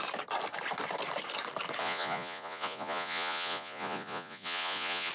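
Cardboard and paper packaging rustling and crinkling as a toy box is unpacked by hand, with scattered small clicks and knocks of cardboard; it gets louder near the end.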